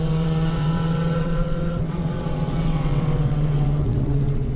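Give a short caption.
Car engine heard from inside the cabin, accelerating hard through the gears on a drag run.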